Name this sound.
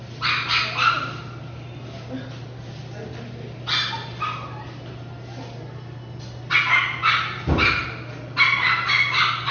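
puppy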